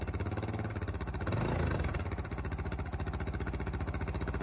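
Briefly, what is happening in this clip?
Suzuki DR650's single-cylinder four-stroke engine starting up through a Kajimotor aftermarket exhaust with its silencer cone installed. It idles steadily.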